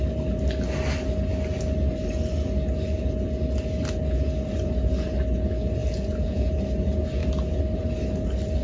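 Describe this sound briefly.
Shell of a cooked, sauce-covered shrimp crackling and clicking as it is peeled apart by hand, with some chewing, in scattered sharp clicks over a steady background hum.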